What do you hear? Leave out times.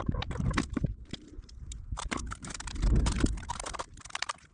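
Irregular clicks, taps and scrapes of hand tools: a trowel and bucket handled while cement adhesive is spread onto Styrofoam insulation boards. Low rumble of wind on the microphone underneath.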